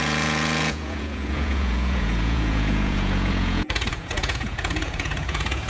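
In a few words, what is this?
tractor engine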